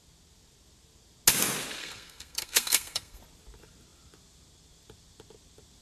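.22 LR rifle fired once about a second in, a sharp crack with a short decaying tail, followed about a second later by a quick run of sharp clicks.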